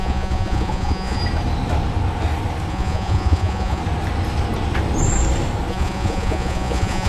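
Electric trolleybus heard from inside the cabin while it idles and creeps in traffic: a steady low rumble with a constant electrical hum. A brief high squeak comes about four and a half seconds in.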